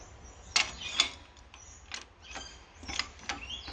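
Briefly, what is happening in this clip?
Hydraulic shop press pushing a staked U-joint bearing cap out of a tailshaft yoke.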